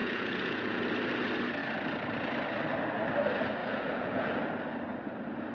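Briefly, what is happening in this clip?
Propeller airliner's engines droning steadily in flight, slowly fading.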